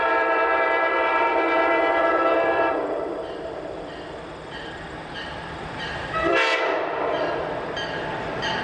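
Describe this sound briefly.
Diesel locomotive air horn sounding a chord in three blasts, long, short, long, as it nears a grade crossing.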